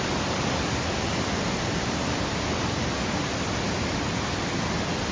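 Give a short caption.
Montmorency Falls, a large waterfall, rushing steadily as heavy water plunges into its pool: an even, unbroken hiss that holds level throughout.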